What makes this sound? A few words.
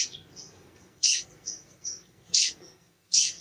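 sunbird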